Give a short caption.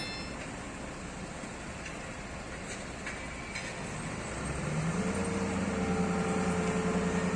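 Steady traffic-like noise.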